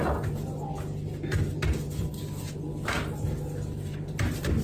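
Hands stretching and pressing a thin sheet of pide dough on a silicone pastry mat, with about six light, sharp knocks and taps spread through, otherwise quiet.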